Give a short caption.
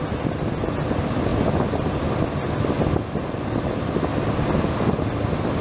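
The 1978 Ford F250's eight-cylinder gas engine idling steadily.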